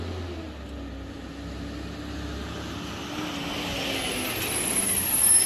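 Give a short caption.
Engine of an LNG-powered Peterbilt 320 garbage truck running, its revs rising and falling.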